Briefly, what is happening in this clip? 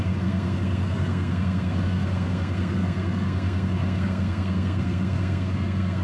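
Dewulf RA 3060 self-propelled potato harvester at work, its engine and machinery running at a steady low drone while lifting potatoes.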